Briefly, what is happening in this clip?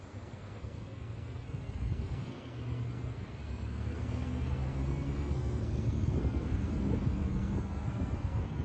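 Road traffic passing with a loud, steady engine drone. A New Flyer XD40 Xcelsior diesel transit bus pulls up.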